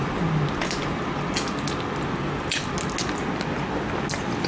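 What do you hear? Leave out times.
Chewing and biting on fried and sauce-coated chicken, with scattered crisp crunches and wet mouth clicks over steady room noise.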